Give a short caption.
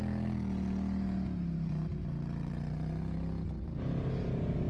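Polaris RZR XP side-by-side engine revving up and down under load on a steep dirt hill climb.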